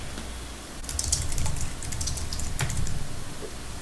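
Typing on a computer keyboard: a quick run of keystrokes from about one to three seconds in.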